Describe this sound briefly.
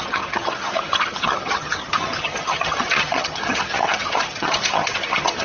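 A bear eating thick grain porridge.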